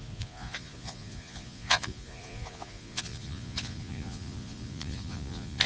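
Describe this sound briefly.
Scattered small clicks and crackles of a fire-roasted eggshell being picked off by hand.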